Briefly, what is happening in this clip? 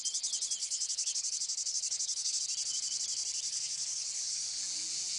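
A dense, steady chorus of insects: a high-pitched, rapid trill.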